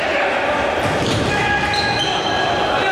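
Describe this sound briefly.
Futsal match sound in a large hall with an echo.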